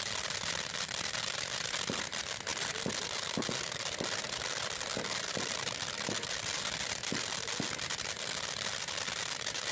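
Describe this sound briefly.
Winda Snow Cone ground fountain firework spraying sparks with a steady hiss.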